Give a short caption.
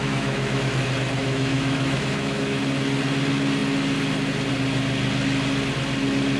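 Zero-turn riding mower's engine running steadily, blades engaged, cutting grass.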